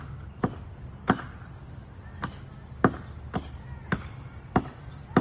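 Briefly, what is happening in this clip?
Sharp knocks of a hand tool striking wood at the base of a tree, about eighteen blows in two runs: a few spaced-out blows.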